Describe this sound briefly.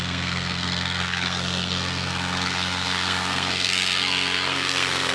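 Avid Flyer light kit plane's engine and propeller running at high power, a loud steady drone.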